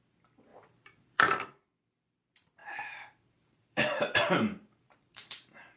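A man coughing and clearing his throat in several harsh bursts after a shot of Wild Turkey American Honey bourbon liqueur, the longest a drawn-out rasping cough about three and a half seconds in.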